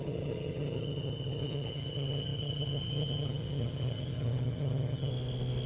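Motorcycle engine running steadily at cruising speed, with a thin, high, steady whistle over it that comes in about a second in, fades near the middle and returns near the end; the riders put the whistle down to the Triumph.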